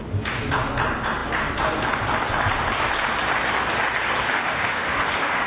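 Audience applauding; the clapping starts about half a second in and keeps up steadily.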